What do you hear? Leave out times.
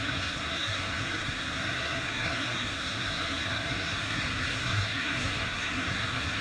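Quad bike (ATV) engine running at a steady pitch while it is ridden along a gravel track, with tyre and rattle noise heard from an onboard camera.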